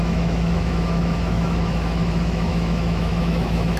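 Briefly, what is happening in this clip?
A steady mechanical hum with a constant low drone that does not change at all.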